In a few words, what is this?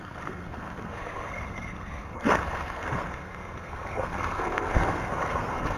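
wind and waves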